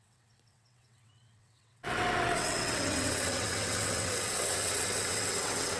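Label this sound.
machinery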